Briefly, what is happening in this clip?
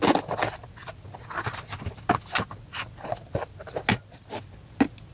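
Stationery being handled at a desk.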